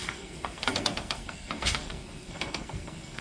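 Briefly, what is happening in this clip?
Light, scattered taps and clicks of fingers touching and shifting masa gorditas on a metal griddle.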